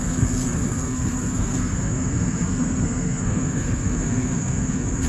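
Steady, high-pitched drone of summer insects, with a faint low rumble beneath.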